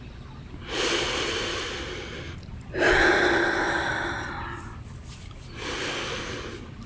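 A woman's slow, deep breaths close to the microphone: four long breaths, the second the loudest, each swelling and then fading away.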